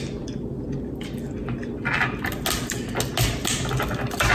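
Crab leg shells crackling and clicking as the legs are handled and pulled apart by hand. It is a quick, uneven run of sharp cracks starting about halfway in, with a few louder snaps near the end.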